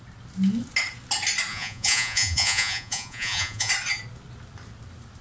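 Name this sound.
spoon and mug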